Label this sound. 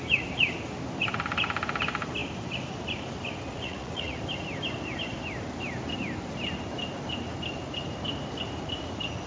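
woodpecker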